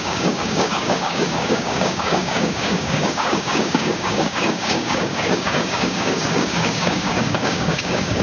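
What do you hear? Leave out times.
Exhaust beats of the two-cylinder BR Standard Class 7 'Britannia' Pacific 70013 'Oliver Cromwell', working hard to get a nine-coach train away from a station. The sound is heard through an open coach window, with steam hiss and wheels clattering on the track.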